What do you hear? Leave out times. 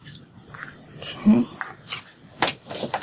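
Paper and card being handled.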